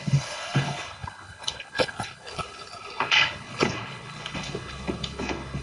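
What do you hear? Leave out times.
Close eating sounds from people eating by hand: chewing and mouth noises with scattered sharp clicks.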